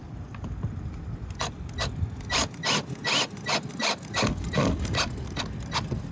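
Ryobi cordless drill driving a self-tapping screw through a cable entry housing into the van's metal roof, in a run of short clicking bursts about three a second. The bursts start about one and a half seconds in and stop a little before the end.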